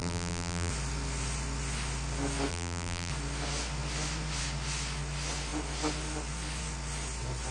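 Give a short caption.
John Deere pressure washer's engine running steadily.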